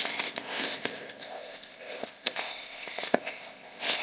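Soft rustles and small clicks of handling in a small room, with one sharper click about three and a half seconds in.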